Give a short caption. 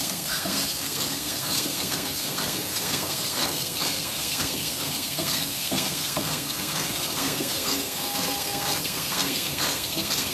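Chicken karahi sizzling in a large steel karahi over a high gas flame, a steady hiss, with a long metal ladle scraping and clinking against the pan as it is stirred.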